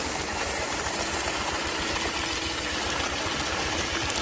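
Radio-controlled model bulldozer running steadily as it crawls along on its tracks, a constant mechanical drone with no break.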